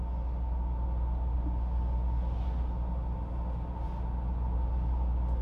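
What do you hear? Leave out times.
Steady low rumbling hum with a faint steady tone above it, unchanging throughout.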